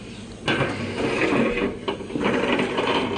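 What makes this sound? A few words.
toy robot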